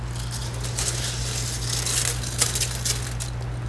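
Wet clay oil-dry granules and antifreeze sliding out of a tipped glass jar onto a steel tabletop, a faint granular pattering with a couple of light clicks.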